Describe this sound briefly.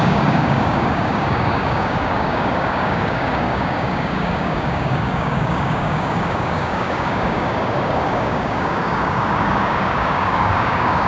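Boeing 737-700 airliner's CFM56-7B turbofan engines on landing approach.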